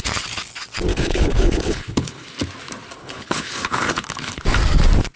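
Handling noise from a camera being fumbled and set in place right against the microphone: rustling and scraping with scattered clicks and knocks, stopping abruptly about five seconds in.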